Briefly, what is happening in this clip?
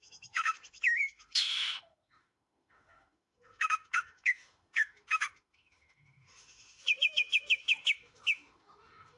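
Cucak ijo (greater green leafbird) singing.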